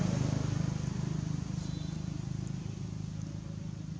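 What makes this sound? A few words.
vehicle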